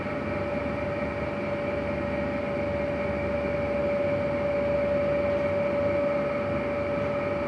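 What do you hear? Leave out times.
Steady mechanical hum.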